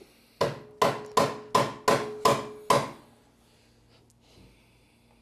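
Hammer tapping a bolt into a motorcycle foot peg lowering bracket: seven light, even blows about three a second, each with a short metallic ring.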